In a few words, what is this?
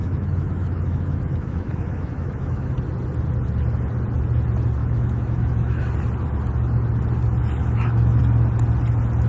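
vehicle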